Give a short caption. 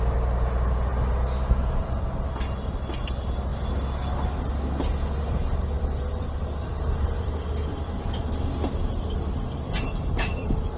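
Narrow-gauge diesel locomotive departing with a passenger train.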